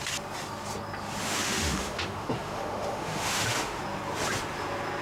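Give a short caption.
Fabric rustling in several swells as a comforter is spread and smoothed over a mattress, with a few light knocks in between.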